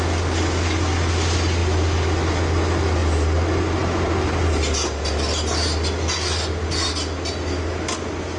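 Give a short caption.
Heavy diesel excavators running at a demolition site, with a steady low engine drone.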